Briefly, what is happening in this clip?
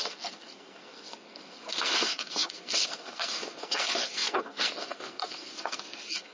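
Paper pages of a paperback coloring book being turned and pressed flat by hand.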